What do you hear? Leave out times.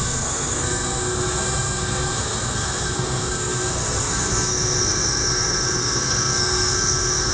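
Solid carbide end mill cutting 4140 steel on a CNC machining centre: a steady, loud mix of spindle whine and cutting noise with several constant tones over a dense hiss.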